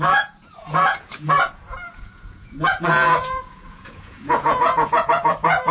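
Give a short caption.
Geese honking: scattered honks.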